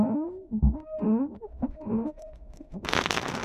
Teufelsberg, On top of his wine glass - On top of his wine glass
Wine glasses should never be filled more than half-way..
(Wine glasses, Dusan, Luisa, Me, contact microphones borrowed from John)
Germany, 5 February 2010